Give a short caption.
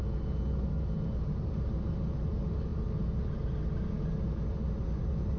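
Cabin noise of an Embraer 175's GE CF34-8E turbofan engines at takeoff: a steady low rumble.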